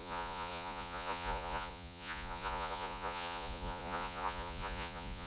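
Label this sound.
rooster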